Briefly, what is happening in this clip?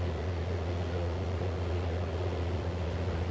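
EMD F59PHI diesel-electric locomotive, CDTX 2001, idling at a standstill: a steady, loud low engine hum.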